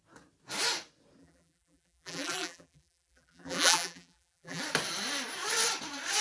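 Truck camper lift cable being dragged out of its tube by hand, rubbing and scraping in four pulls. The first three are short and the last runs about two seconds, with a squeak that bends in pitch.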